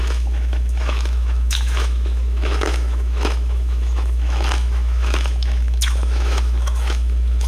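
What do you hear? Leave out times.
Frost chunks from a freezer being bitten and chewed, crisp crunches coming at irregular intervals, sometimes several in quick succession, over a steady low hum.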